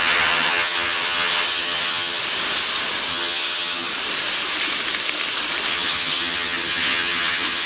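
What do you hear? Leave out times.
Catfish pieces sizzling in hot oil in a wok, a loud steady hiss.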